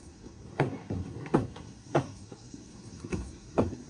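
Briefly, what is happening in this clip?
Wooden fish crates knocking and clattering as they are handled and loaded, and as a tall stack of them rides on a platform hand truck being pushed across wet concrete: about a dozen irregular sharp knocks. A steady low hum runs underneath.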